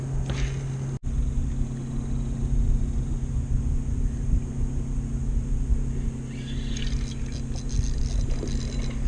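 Steady low hum of an electric motor on a bass boat, over a low rumble, with a short patch of faint clicking about six and a half seconds in.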